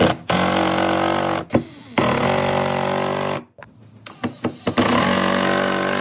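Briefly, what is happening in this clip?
Cordless impact driver with a DCA 20 V battery, driving screws to fasten speaker drivers into a cabinet.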